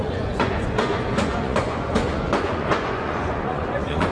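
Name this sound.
impacts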